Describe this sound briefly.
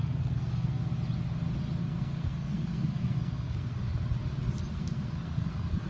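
A steady low mechanical hum.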